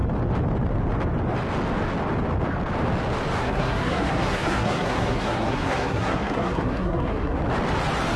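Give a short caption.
Wind rushing over the microphone of a rider-mounted camera together with the steady rumble of a Vekoma Suspended Looping Coaster train running along its steel track at speed. The upper hiss surges and eases several times as the train twists through the course.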